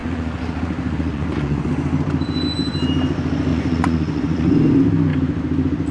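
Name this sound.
forklift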